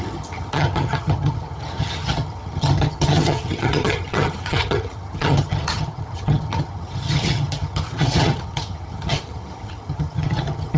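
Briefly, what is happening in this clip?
Round plastic lid of a Gamma feed storage bin being worked shut: a run of hollow plastic knocks, clicks and scraping as the lid is pushed and turned on the rim. It is hard to get it to close.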